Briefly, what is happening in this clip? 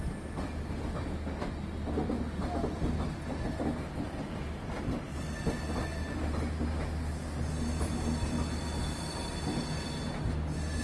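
LHB passenger coaches rolling slowly past a station platform as the train comes in: a steady rumble of wheels on rail with scattered clicks over the joints.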